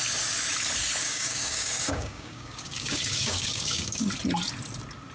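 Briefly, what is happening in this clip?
Kitchen tap running full into a sink, cold water rinsing boiled pig stomach and chicken feet.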